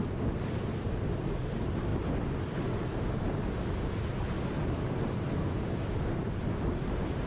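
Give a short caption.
Steady wind buffeting the microphone over the rush of water from a boat under way.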